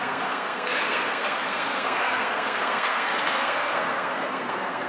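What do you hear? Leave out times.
Ice hockey rink ambience during play: a steady, loud noisy wash of the arena.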